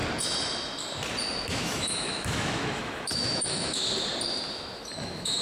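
Basketball play on a gym floor: a ball bouncing with repeated low thuds and sneakers giving short high-pitched squeaks on the court.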